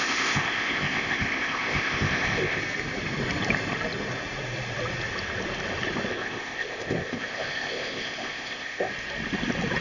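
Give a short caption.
Scuba breathing heard underwater through a camera housing.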